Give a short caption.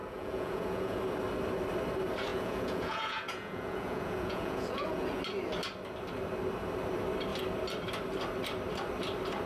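A hydraulic press running with a steady motor hum while a red-hot steel blank is squeezed square between its plates.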